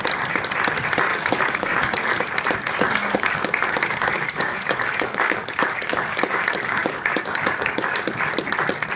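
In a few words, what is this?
applause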